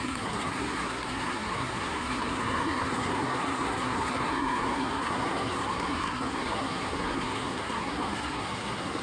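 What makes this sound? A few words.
stream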